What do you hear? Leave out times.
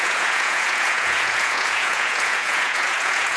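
Audience applauding steadily in a concert hall.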